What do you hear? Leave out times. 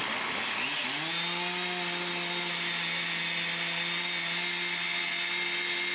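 Gasoline chainsaw cutting a fallen tree trunk into sections.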